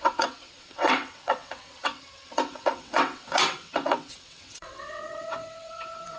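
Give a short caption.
Metal hand tools clinking and clanking in sharp, irregular knocks: a wrench on the compressor pump's fittings and spanners rattled in a toolbox.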